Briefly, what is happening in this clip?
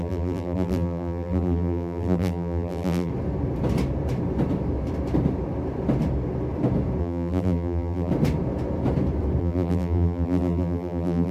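Passenger train running at speed, heard from inside the carriage: a steady rumble of wheels on track with repeated clicks as the wheels pass over rail joints.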